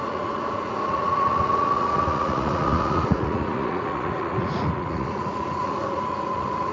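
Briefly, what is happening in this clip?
Sur-Ron X electric dirt bike under way: a steady whine from its electric motor and belt primary drive, rising and falling in pitch as the speed changes, over wind and tyre noise.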